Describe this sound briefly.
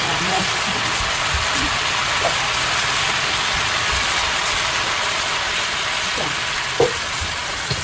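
Butternut squash and bok choy sizzling in a hot wok with a steady frying hiss, stirred with a wooden spatula.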